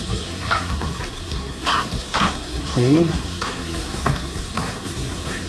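Broccoli, carrots and green beans sizzling in a nonstick frying pan with the steak's fat, stirred and tossed with a fork. A dozen or so sharp clicks of the fork against the pan come at irregular intervals.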